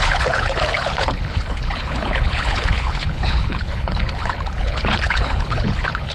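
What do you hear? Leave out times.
Water lapping and splashing at the shore in irregular small splashes, over a steady low rumble.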